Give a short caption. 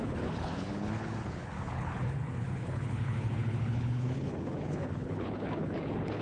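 A line of cars driving past one after another. Each engine's pitch slides as the car goes by, and the sound swells and fades with every passing car.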